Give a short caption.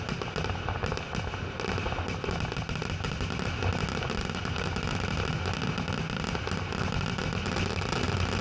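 Aerial fireworks shells bursting.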